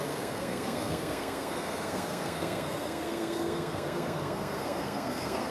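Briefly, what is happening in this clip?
Steady, even din of a busy indoor exhibition hall.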